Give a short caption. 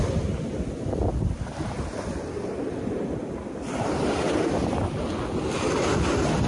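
Small waves breaking and washing up a sandy beach, surging several times, with wind buffeting the microphone.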